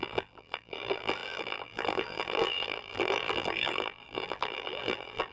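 Sony battery-powered AM radio being tuned through a weak band: crackling static with many short clicks and steady whistling tones as the dial moves.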